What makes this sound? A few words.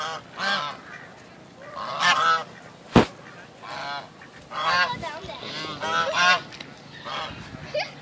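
goose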